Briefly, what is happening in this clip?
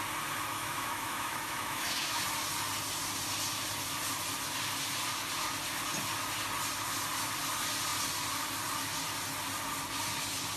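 Jonsen Sander SD300-WJS+3D wet-operation deburring machine running, with a wide sanding belt and three planetary disk brush heads: a steady hiss over a steady mechanical hum.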